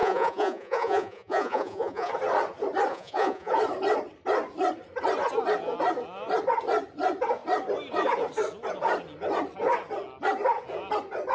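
Tibetan Mastiffs barking at each other, a steady run of barks about two or three a second with no pause.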